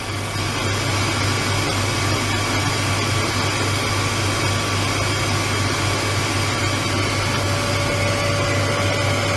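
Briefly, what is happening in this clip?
Steady machine hum from an ultrasonic cleaning tank with its water-circulation pump: a strong low buzz with several high whining tones.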